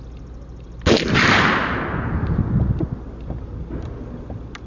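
A CVA .32 calibre percussion muzzleloading squirrel rifle fires once about a second in, shooting a patched round ball on a 20-grain charge of GOEX black powder. The sharp report is followed by a long echo that fades away.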